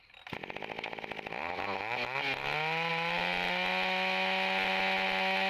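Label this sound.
chainsaw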